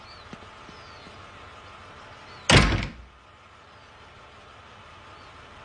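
A front door closing with a single heavy bang about two and a half seconds in, over a faint steady background hum.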